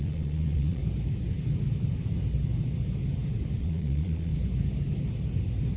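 Room tone: a steady low rumble with a faint hiss, and no distinct events.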